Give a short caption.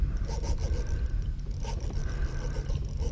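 Steady low wind rumble on the action-camera microphone, with faint scraping and rubbing from the fishing rod and reel under load while a large redfish pulls against the line.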